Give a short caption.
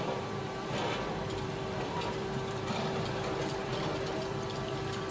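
Long-reach demolition excavator tearing into a building with its jaw attachment.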